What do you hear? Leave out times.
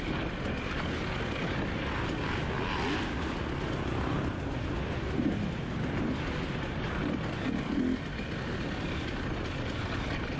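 Dirt bike engines running and revving up and down, the throttle opening and closing repeatedly.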